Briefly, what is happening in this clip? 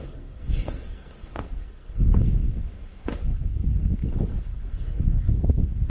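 Wind buffeting the microphone in uneven gusts, with scattered footsteps and knocks on the rig's metal decking and stairs.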